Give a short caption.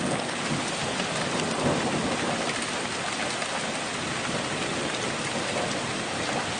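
Steady heavy rain, drops hitting a flooded pavement.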